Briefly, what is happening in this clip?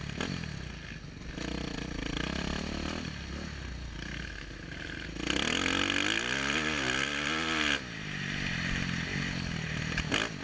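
Dirt bike engine revving hard under the rider, pitch climbing through the gears and dropping back as the throttle is rolled off, in repeated bursts of acceleration. Wind rushes over the helmet-mounted microphone.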